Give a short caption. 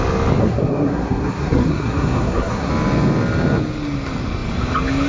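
Motorcycle engine heard from the rider's seat while riding.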